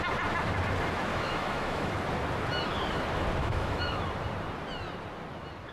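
Seaside ambience: a steady wash of surf with short, high bird calls that fall in pitch, fading out near the end.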